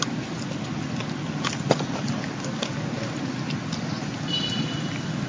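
A few sharp clicks and clinks from a metal keyring and key fob as a baby monkey handles and chews them, over a steady low background rumble. A short high squeak comes about two-thirds of the way through.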